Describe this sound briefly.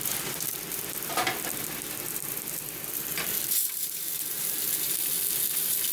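Arepas frying in hot oil in a skillet: a steady sizzle, broken by a few sharp clicks of metal tongs against the pan and baking tray as they are lifted out.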